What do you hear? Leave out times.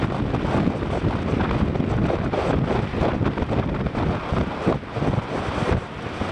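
Riding wind rushing over the microphone of a BMW G650GS motorcycle under way.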